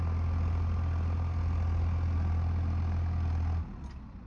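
Farmtrac 60 PowerMax 55 HP tractor's diesel engine running steadily under load, pulling a 13-tine tiller through sandy soil. Near the end the sound drops suddenly to a quieter level.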